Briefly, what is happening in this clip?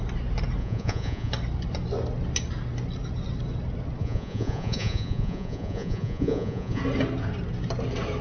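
Metal spoon clinking and scraping against a ceramic rice bowl as food is spooned up: a run of irregular light clicks.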